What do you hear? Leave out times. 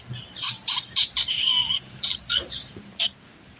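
A run of quick sharp clicks and short high squeaks.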